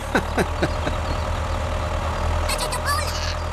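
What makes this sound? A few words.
engine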